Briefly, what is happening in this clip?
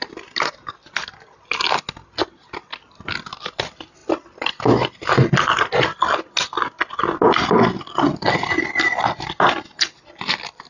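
Close-miked eating of braised beef bone marrow.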